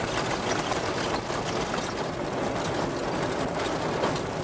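Vehicle driving over a corrugated sand track, heard from inside the cabin: steady road noise with continual rattling and knocking as it jolts over the corrugations.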